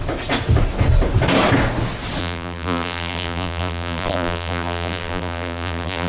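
A few knocks and thumps: low thuds about a second in, a sharp knock soon after, and another sharp knock about four seconds in.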